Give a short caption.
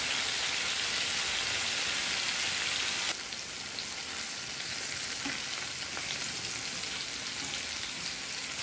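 Marinated chicken pieces frying in oil in a pan.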